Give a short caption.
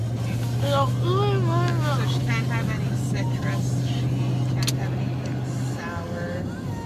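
Steady low hum and rumble of a car heard from inside the cabin.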